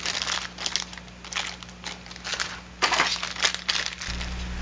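Clear plastic bag crinkling in irregular rustles as it is handled with the cable packed inside, stopping near the end.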